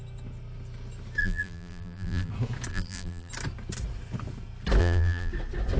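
Cold start of a Cessna 172S's Lycoming four-cylinder engine: a couple of seconds of starter cranking with irregular clicks and knocks, then the engine catches about five seconds in and keeps running.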